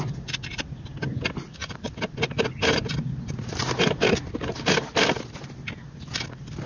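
Irregular small clicks and light scraping of metal parts being handled, a few sharper knocks about four and five seconds in, from hand work setting the bed knife of a manual reel mower back against the reel.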